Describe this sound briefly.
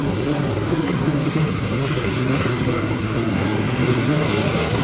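A field of bomber-class stock cars racing on a dirt oval, many engines running together under throttle.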